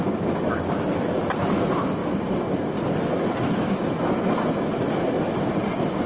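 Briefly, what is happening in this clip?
Passenger train of bilevel coaches rolling past and away on the rails: a steady, loud run of wheel-on-rail noise.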